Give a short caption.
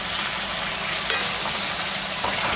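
Sliced pork liver and garlic sizzling in a stainless steel wok as they are stir-fried with a metal spatula, a steady frying hiss.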